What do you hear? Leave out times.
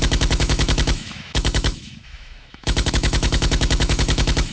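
Bursts of rapid automatic machine-gun fire.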